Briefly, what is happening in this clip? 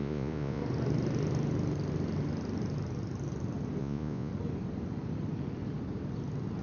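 Steady road traffic rumble, with the hiss of passing vehicles swelling a couple of times.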